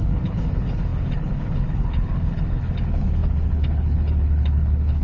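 Heavy rock-hauling truck's diesel engine running at low speed, heard from inside the cab as a steady low drone, with a light regular ticking about twice a second.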